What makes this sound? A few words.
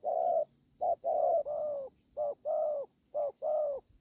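dove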